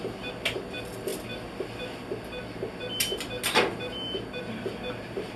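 Clicks of metal surgical instruments as gloved hands work over a dog's opened uterus during a caesarean delivery, over a faint, quick, regular beeping.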